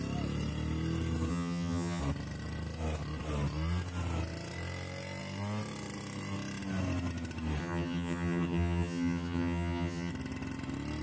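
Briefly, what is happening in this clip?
Classic Vespa scooter's two-stroke engine revving up and down over and over as the scooter is pushed up a muddy slope.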